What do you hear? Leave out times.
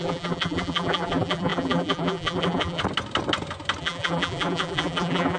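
Kubota RD 65 DI-1S single-cylinder diesel engine on a Quick Impala two-wheel hand tractor, running with a chugging beat.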